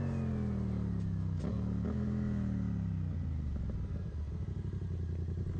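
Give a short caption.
Yamaha MT-07's parallel-twin engine through an SC Project exhaust, ridden hard.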